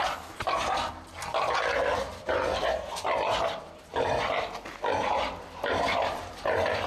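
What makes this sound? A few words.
wild boar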